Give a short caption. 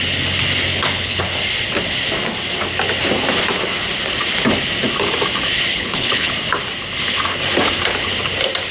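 Tools and metal parts clinking and tapping in a truck's engine bay: scattered sharp clicks and knocks over a steady hiss.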